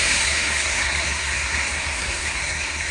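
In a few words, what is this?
car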